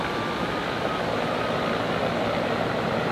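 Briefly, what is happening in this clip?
Bell 412 helicopter hovering.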